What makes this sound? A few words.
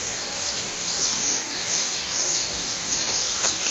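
bird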